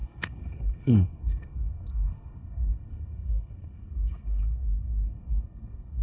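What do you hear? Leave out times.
Outdoor lakeside ambience: wind buffeting the microphone in uneven low gusts, with a steady thin high whine, a few light clicks and faint bird chirps.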